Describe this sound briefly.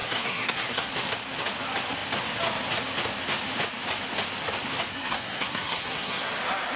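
Ice hockey game sounds in an indoor rink: skates scraping the ice and sticks and puck clacking.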